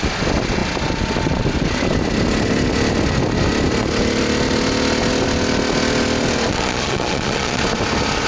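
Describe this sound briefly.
Open beach buggy's engine running as it is driven, its note rising and falling several times with changes of speed.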